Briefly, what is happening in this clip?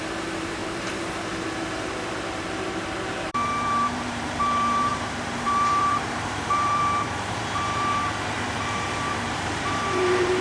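Heavy construction machinery running with a steady low engine drone.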